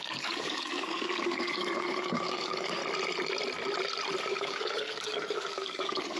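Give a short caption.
Pumped creek water pouring from a hose into a rain gutter and running toward its drain.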